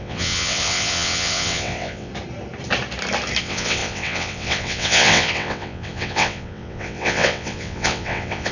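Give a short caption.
A metal spoon and a plastic creamer pouch being handled: rustling, clicks and small clinks throughout.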